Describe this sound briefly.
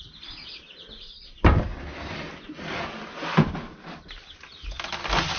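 A bird chirping in quick warbling notes.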